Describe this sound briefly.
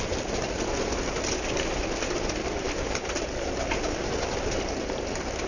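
A large flock of rock pigeons cooing together in a loft, a dense, steady chorus with no pauses. Scattered short flaps and clatters come from birds taking off and landing.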